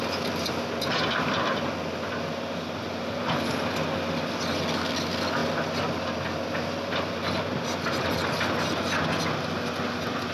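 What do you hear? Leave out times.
SANY SY210C-9 crawler excavator running: a steady diesel engine hum with clanking and clatter from the machine as it moves, and a few louder surges of noise.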